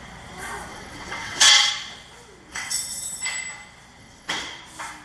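Bed-frame assembly: a sharp metallic clank with a brief ringing after it about one and a half seconds in, then a few lighter knocks and taps near the end, from tools and hardware being worked on the wooden bed frame and its slats.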